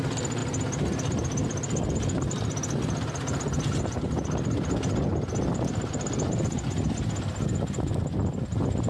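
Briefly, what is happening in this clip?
Tractor engine running steadily as it pulls a seed drill used as a weeder, its tines dragging through the soil between crop rows.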